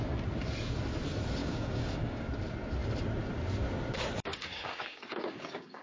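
Pickup truck driving slowly, a steady rumble heard from inside the cab, which stops about four seconds in. A sharp click follows, then a few short clunks and knocks as the truck is left and the latch of a Case IH baler's side door is worked.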